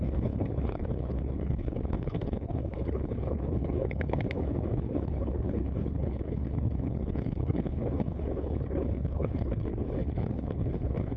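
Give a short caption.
Steady wind and road rumble on a camera riding a racing bicycle in a pack of cyclists, with a few light clicks.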